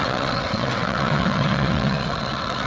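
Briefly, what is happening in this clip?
Kubota M6040 tractor's diesel engine running while its front blade pushes over concrete walls.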